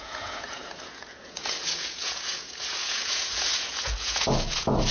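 A plastic bag crinkling as it is crumpled and handled, followed near the end by a few dull thumps.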